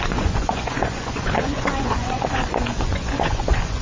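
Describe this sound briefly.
Hooves of a Tennessee Walking Horse on a dirt trail: an irregular run of soft thuds and clicks as the horse moves along under the rider.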